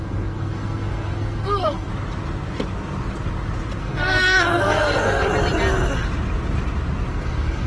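Steady car road and engine noise heard inside the cabin; about three and a half seconds in, a woman lets out a drawn-out, wordless groan of disgust lasting a couple of seconds.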